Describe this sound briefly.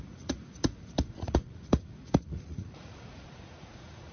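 Mallet hammering a tent stake into sand.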